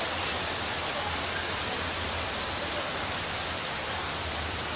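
Steady rushing of a waterfall and its rocky stream: an even hiss with a low rumble underneath.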